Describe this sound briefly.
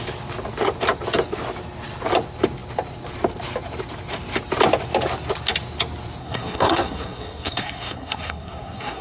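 Irregular metallic clicks and clinks of a hand wrench working a bolt on a riding lawn mower.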